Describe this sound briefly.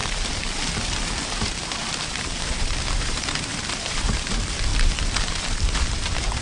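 Falling snow landing lightly on surfaces: a steady soft hiss with many fine ticks, over a faint low rumble.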